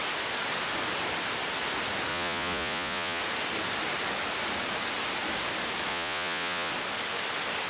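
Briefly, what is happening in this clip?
A tall waterfall plunging onto rock and into a pool: a loud, steady rush of falling water with no change over time.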